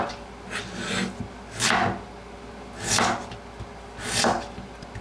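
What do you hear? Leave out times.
Kitchen knife slicing a peeled Korean radish on a wooden cutting board.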